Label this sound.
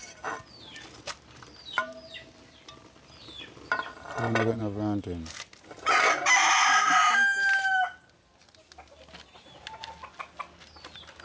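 rooster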